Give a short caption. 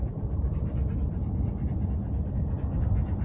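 A dog panting steadily, under a low rumble of wind on the microphone.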